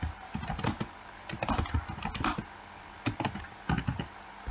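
Typing on a computer keyboard: irregular keystrokes in short runs with brief pauses.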